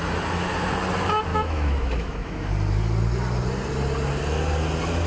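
A car engine running with a low, steady drone that shifts in pitch from about two and a half seconds in. A short horn toot comes about a second in.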